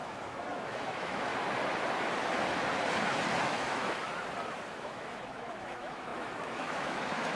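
Mediterranean surf breaking on a sandy beach and washing up the shore, swelling to its loudest about halfway through, easing, then building again near the end.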